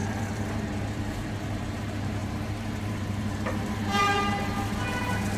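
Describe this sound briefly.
Novidrill 400 II EDM hole-drilling machine running while its fine tube electrode erodes a small deep hole: a steady electrical hum over a constant machine noise.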